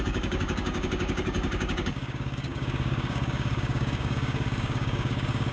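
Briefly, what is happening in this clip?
Small gasoline engine of a Woodland Mills HM122 portable bandsaw mill running steadily after starting.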